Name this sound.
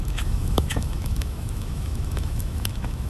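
campfire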